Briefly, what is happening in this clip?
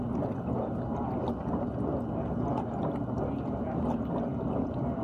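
GE dishwasher running its wash cycle: a steady, muffled rush of water spraying and sloshing inside the tub.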